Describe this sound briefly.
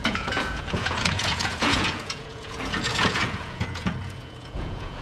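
Scrap metal clanking and scraping as a long rusted pipe is worked loose and pulled out of a load of junk, with repeated knocks and clatters.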